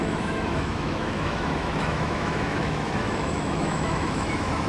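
Steady rumble of engines and traffic with no distinct events.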